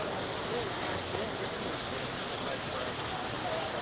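Ground meat sizzling steadily as it browns in a hot skillet on an induction cooktop, with faint crowd chatter behind.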